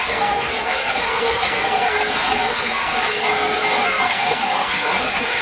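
Horizontal band sawmill cutting through a large hardwood log: a steady hiss of the band blade in the wood over a constant two-tone hum from the machine.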